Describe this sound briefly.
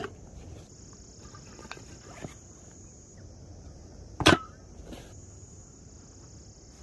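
Insects chirring steadily at a high pitch, with scattered rustles and clicks of camping gear being handled: pouches, a cardboard box and a backpack.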